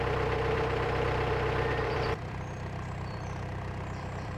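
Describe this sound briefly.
Narrowboat engine running steadily while cruising.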